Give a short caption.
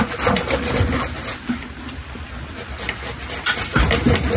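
Food-preparation handling sounds: light pattering and clatter of bowls and utensils on a table, with two sharp knocks.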